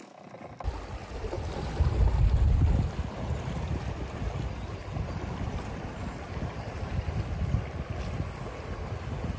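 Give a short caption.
Small forest stream rushing and gurgling steadily over shallows.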